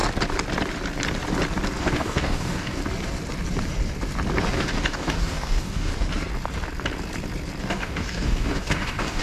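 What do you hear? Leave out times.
Electric mountain bike being ridden over a rough, muddy trail: a continuous dense rattling and clatter of the bike with a steady rushing noise underneath.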